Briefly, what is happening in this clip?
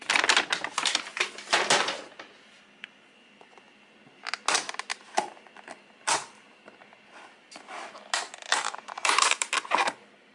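A paper carrier bag rustling and plastic takeaway containers being handled and set down on a wooden desk, in irregular crinkles and clicks with short pauses between.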